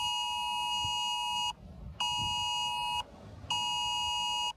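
Mobile phone Cell Broadcast emergency alert tone: a loud, steady alarm tone sounding once for about two seconds, then twice more for about a second each with short gaps, over a low buzz. It is the attention signal of a public disaster warning sent to all phones in an area.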